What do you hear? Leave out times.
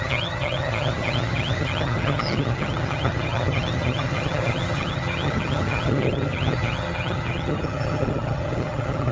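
Heavy diesel engines of a Komatsu bulldozer and dump trucks running steadily with a low drone.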